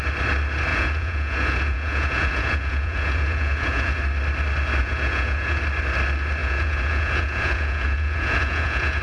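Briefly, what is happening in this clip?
Ultralight aircraft's engine and propeller droning steadily in flight, heard from inside the open cockpit, with a deep, even hum and a rushing noise that does not change.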